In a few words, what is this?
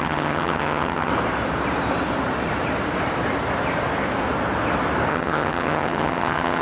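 traffic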